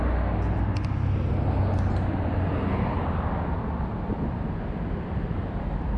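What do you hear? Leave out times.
Steady road traffic noise from cars on a nearby highway, swelling and easing as vehicles pass.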